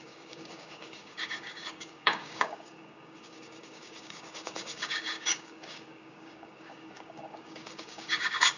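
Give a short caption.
A knife sawing through the crusts of a stack of white sandwich bread on a wooden cutting board: short rasping strokes in irregular bursts, with a few sharp clicks.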